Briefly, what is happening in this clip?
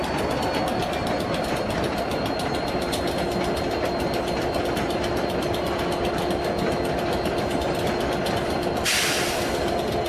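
EWS Class 67 diesel locomotive's two-stroke V12 engine idling with a steady, rapid chatter.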